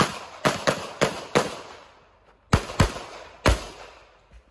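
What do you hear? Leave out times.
Semi-automatic pistol fired rapidly in quick pairs and short strings of shots.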